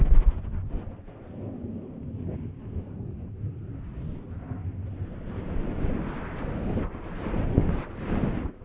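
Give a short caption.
Hands rubbing and kneading the silicone ears of a 3Dio binaural microphone in a rough ear massage.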